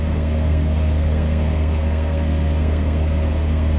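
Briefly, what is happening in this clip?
Single-engine Aquila light aircraft's Rotax four-cylinder engine and propeller droning steadily at climb power, heard inside the cockpit.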